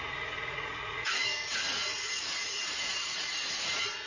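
Mini benchtop table saw running, then its circular blade cutting through a small metal tube from about a second in: a loud cutting noise over the motor's steady whine, easing briefly near the end before the blade bites again.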